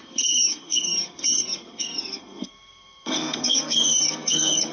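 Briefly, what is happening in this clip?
Rodent squeaking.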